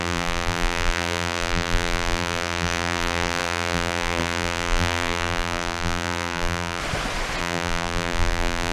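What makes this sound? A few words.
waves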